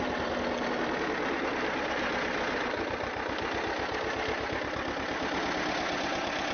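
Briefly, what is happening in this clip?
Steyr 180 tractor's two-cylinder diesel engine running steadily with an even firing beat.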